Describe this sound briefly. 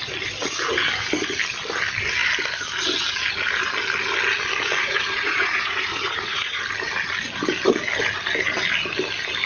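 Chicken pieces sizzling in hot oil in a wok on high heat, a steady hiss, with a few light scrapes and knocks of a slotted spatula turning and lifting them.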